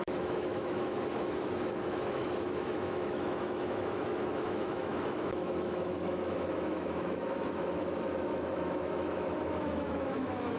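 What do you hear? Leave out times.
Steel roller coaster chain lift running as a loaded train climbs the lift hill: a steady drive hum over the clattering of the chain and track.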